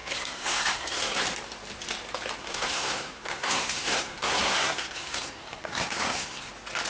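Newspaper wrapping crinkling and rustling as it is unfolded by hand, in irregular crackly bouts.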